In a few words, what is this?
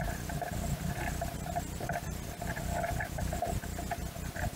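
crab claws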